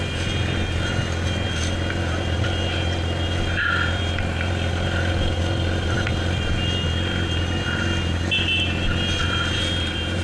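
Steady low hum of a motorcycle engine idling, with a couple of faint light clicks.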